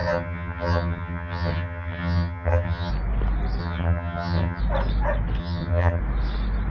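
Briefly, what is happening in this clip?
A dog barking repeatedly in short yaps, over a steady low hum.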